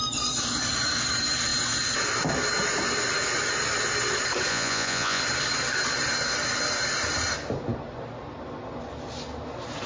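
Bathroom sink faucet turned on, water running steadily into the basin while hands are rubbed under it, then shut off about three-quarters of the way through, leaving quiet room tone.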